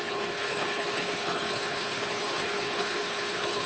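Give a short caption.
Shop-vac mini cyclone dust collector and a main dust collector running together: a steady rush of air with several steady motor tones. Both run normally, neither one outrunning the other.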